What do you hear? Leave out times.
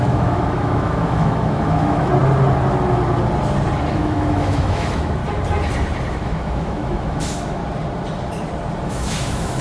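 Cabin sound of a New Flyer Xcelsior XD40 diesel bus under way: engine and drivetrain running.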